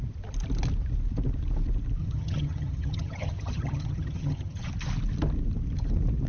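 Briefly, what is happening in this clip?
Wind buffeting the microphone in a steady low rumble.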